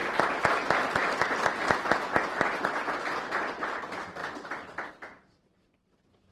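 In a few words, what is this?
applause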